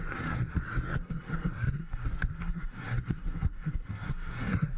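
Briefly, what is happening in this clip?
Motocross bike engine at racing speed, its pitch rising and falling several times as the throttle opens and closes through the turns and straights, heard close from a helmet-mounted camera. The sound is choppy, with many short breaks and jolts.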